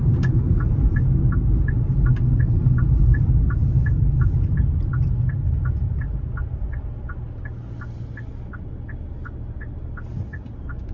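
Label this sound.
car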